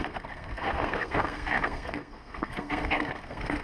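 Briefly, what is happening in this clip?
Mountain bike rattling over a rocky trail, its tyres on loose stone giving many short knocks, with wind buffeting the microphone.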